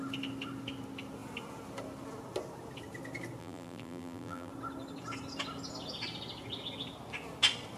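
Small songbirds chirping faintly around backyard feeders, with a quick run of falling notes in the second half and a single sharp click about seven and a half seconds in. A faint steady hum lies under the first half.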